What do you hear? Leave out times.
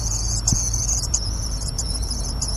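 Swifts in a nest box giving a thin, high, rapidly pulsing chitter that runs on almost without a break, over a faint steady high whine.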